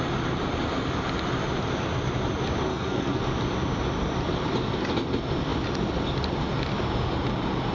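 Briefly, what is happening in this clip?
PATH rapid-transit train running through a tunnel, heard from inside the car: a loud, steady rumble of wheels on rail.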